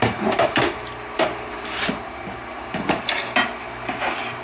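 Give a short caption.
Irregular clicks, clinks and light knocks of tools and parts being handled on the TV's bare metal chassis.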